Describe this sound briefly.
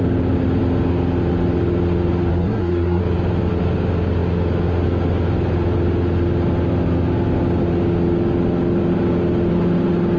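Cessna Super 175's piston engine and propeller droning steadily in flight, heard from inside the cockpit.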